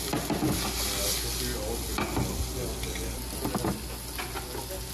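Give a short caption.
Food sizzling steadily in frying pans on induction burners.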